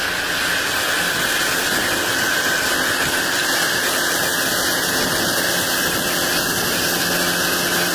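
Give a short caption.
John Deere 6430 tractor's diesel engine running steadily under load, with a front-mounted mower whirring as it cuts standing grass.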